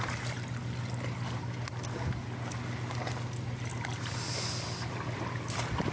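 Steady low motor drone under a haze of wind noise, with a short hiss about four seconds in.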